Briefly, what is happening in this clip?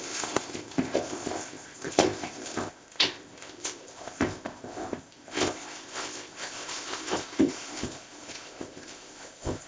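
Cardboard packing box rustling, scraping and knocking as vacuum cleaner parts are lifted out of it by hand, in uneven bursts with sharp crackles.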